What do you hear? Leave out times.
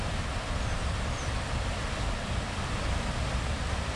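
Snowmelt-swollen Cannon River rushing through rapids: a loud, steady wash of whitewater.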